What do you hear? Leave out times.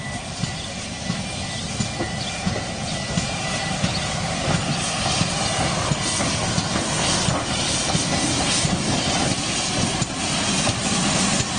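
GWR Hall class steam locomotive 'Kinlet Hall' moving past with its coaches: wheels clicking over the rail joints over a steady rumble, with hissing steam. It gets louder as the train comes closer.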